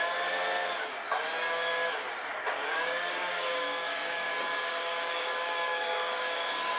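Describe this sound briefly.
70 mm ten-bladed electric ducted fan on a 2600 kV brushless motor, throttled up on the ground as a whine with many overtones.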